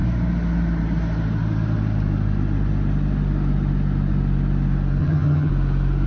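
2017 BMW M240's turbocharged inline-six engine idling steadily in park, heard from inside the cabin.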